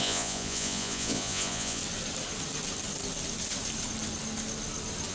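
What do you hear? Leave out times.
Raw potato strips frying in deep hot oil in a wok.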